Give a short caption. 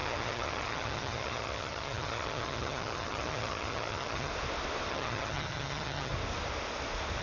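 Sea waves washing onto a rocky shore: a steady, even rush of surf.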